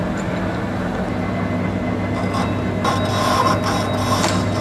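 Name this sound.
lathe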